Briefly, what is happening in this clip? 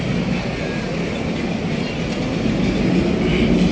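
Street traffic at a city junction.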